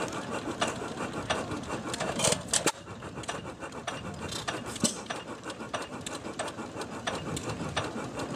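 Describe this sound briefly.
Antique engines running close by, a dense mechanical clatter with occasional sharper knocks, including a Simplicity stationary gas engine with twin flywheels.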